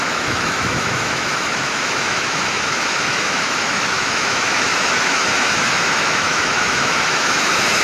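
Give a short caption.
Torrential hailstorm.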